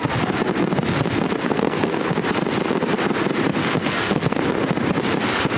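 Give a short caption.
Professional aerial fireworks display in a dense, continuous barrage: many shell bursts overlapping into a steady rumble of bangs and crackle with no pause. Louder spells of crackling rise out of it several times.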